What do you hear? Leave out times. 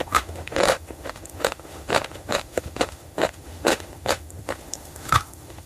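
White chalk chunks, some smeared with a brown paste, being bitten and chewed.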